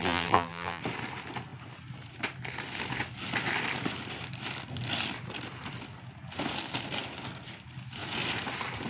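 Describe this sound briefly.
Thin plastic carrier bag crinkling and rustling in irregular bursts as hands move cardboard firework boxes around inside it.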